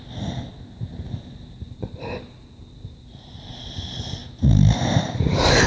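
Staffordshire bull terrier in deep sleep, snoring and wheezing faintly with a soft snore every second or so. Near the end there is a loud low thump and rustling as the phone filming her is moved.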